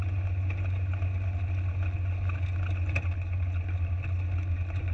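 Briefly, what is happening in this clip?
Side-by-side UTV engine running steadily at a constant drone while driving over loose river rock, with faint scattered ticks of stones under the tyres.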